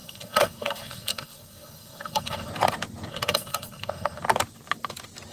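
Small plastic clicks and knocks from handling a toy school bus and working its hinged rear door open. The sharpest click comes about half a second in, with a quick cluster of clicks around the middle.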